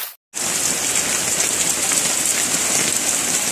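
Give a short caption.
Heavy stormy rain pouring down on fields and vegetation, a steady dense hiss.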